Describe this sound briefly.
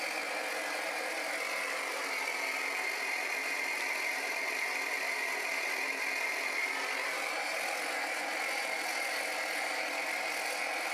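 Hand-held gas burner running steadily with a loud rushing flame, firing into a small homemade melting furnace to heat a crucible of aluminium.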